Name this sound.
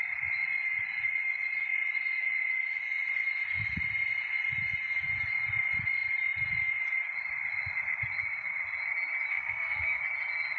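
cicada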